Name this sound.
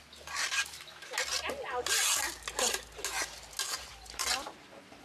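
stirring spoon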